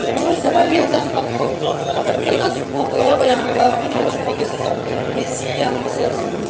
Bruxelles, Belgium - Brussels Grand Place
The Brussels Grand-Place (french) Grote Markt (dutch). It's the central place of Brussels, completely covered with cobblestones. Very beautiful gothic houses and the main town hall. During this period, very much Spanish and Chinese tourists. An old woman, beggar. Photos, discussions, wind, touristic ambiance.